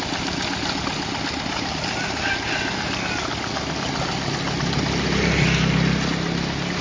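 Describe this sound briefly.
Dongfeng single-cylinder diesel engine of a two-wheel hand tractor running steadily under working load, swelling louder for a moment several times.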